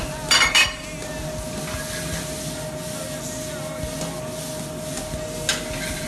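A loud double clatter about half a second in as cherry tomatoes go from a plate into a hot skillet, then the skillet is worked over a gas burner, with another small knock near the end. Under it runs the steady hum and rumble of a kitchen fan.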